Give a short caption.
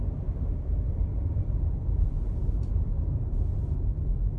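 Steady low rumble of a car's road and tyre noise, heard from inside the cabin while driving at highway speed.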